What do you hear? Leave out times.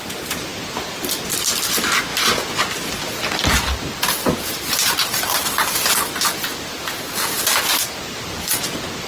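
Sheets of paper being handled on a desk.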